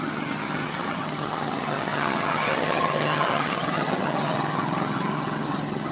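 A motor engine running steadily with a fast, even pulse, growing louder through the second half.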